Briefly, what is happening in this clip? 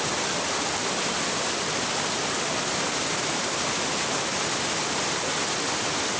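Waterfall rushing: a loud, steady, unbroken roar of water cascading over rocks.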